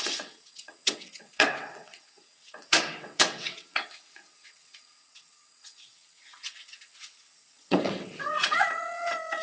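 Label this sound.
rooster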